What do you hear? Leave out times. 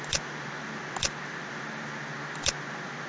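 Computer mouse button clicking, about seven single sharp clicks at irregular intervals.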